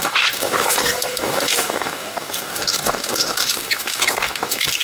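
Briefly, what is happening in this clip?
Hand tools working on the bolts of a car gearbox's bell housing: irregular sharp metallic clicks, clinks and knocks, several of them close together, as the gearbox is being split from the engine.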